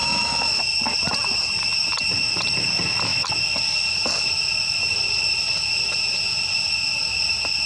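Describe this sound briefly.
Steady high-pitched drone of insects, with faint scattered rustles and clicks in dry leaves.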